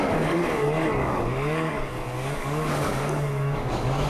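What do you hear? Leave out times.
Snowmobile's two-stroke engine running under throttle, its pitch wavering up and down.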